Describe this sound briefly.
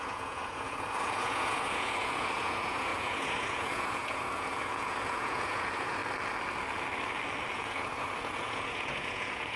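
Saucy stir-fried chicken and vegetables sizzling on a hot cast iron sizzler plate.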